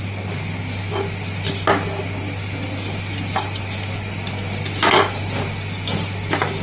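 Handling noise from a plastic T5 light fitting housing and its wire: a few light clicks and knocks, the loudest a double knock about five seconds in, over a steady low hum.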